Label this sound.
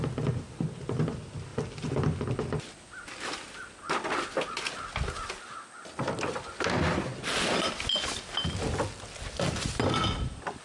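trash bin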